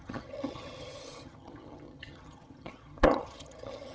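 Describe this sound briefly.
Rice being tipped from a glass bowl onto a plate and squished and mixed by hand, with small wet clicks.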